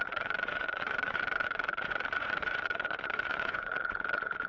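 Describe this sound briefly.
Steady rushing noise of riding a Gazelle Paris C7 e-bike along a cycle path, with a steady high-pitched whine throughout.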